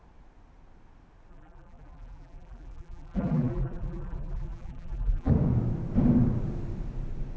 Dinant, Belgium - Charlemagne bridge
Recording of the Charlemagne bridge from the outside. The impact noises come from the seals.
29 September 2017, ~10:00